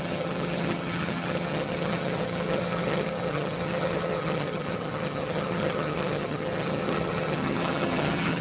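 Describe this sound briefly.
Mercury Verado four-stroke outboard running hard, heard from aboard the boat over the rush of water and wind.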